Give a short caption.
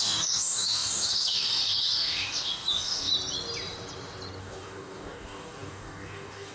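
Outdoor ambience of many small birds chirping and singing rapid, high trills over a steady background hiss.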